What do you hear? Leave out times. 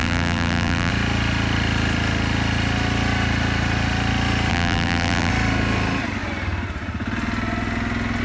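Yamaha Grizzly ATV engine running steadily under way.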